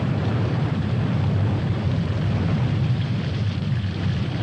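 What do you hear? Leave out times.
A rainstorm with wind, a loud steady noise with a deep rumble underneath.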